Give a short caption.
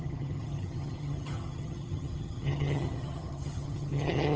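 Ford Mustang with an aftermarket exhaust, parked and being revved.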